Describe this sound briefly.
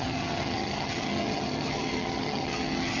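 Backpack '328' brush cutter's small two-stroke engine running steadily at high speed while its steel blade cuts through tall weeds and grass, the pitch wavering slightly as the load changes.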